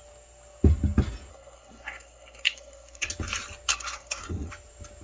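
Handling noises: a dull low thump about half a second in, then a run of light clicks and knocks.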